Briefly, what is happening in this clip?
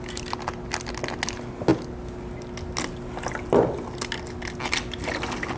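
Scattered small clicks and crinkles of packaging and objects being handled.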